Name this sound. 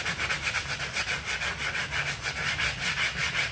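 sandpaper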